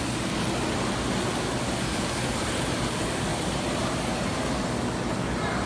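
Steady, even background noise with no distinct events: the hall's background noise, with a model freight train rolling past on its track.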